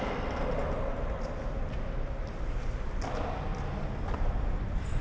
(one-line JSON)
{"title": "Zoobrücke, Deutz, Cologne, Germany - skaters, BMX biker, traffic drone", "date": "2016-08-30 20:15:00", "description": "Köln Deutz, under the bridge (Zoobrücke), listening to skaters, bikers and deep drone of the traffic above\n(Sony PCM D50, Primo EM172)", "latitude": "50.95", "longitude": "6.98", "altitude": "39", "timezone": "Europe/Berlin"}